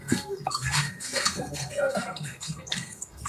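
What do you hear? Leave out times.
Wet chewing and lip-smacking of boiled corn kernels: a string of irregular, short smacks and clicks from the mouth.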